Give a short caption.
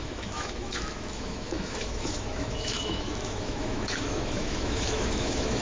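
Eating rice and dal by hand from a steel plate: wet squishing of fingers mixing the food and chewing, with small sharp clicks here and there. It grows gradually louder.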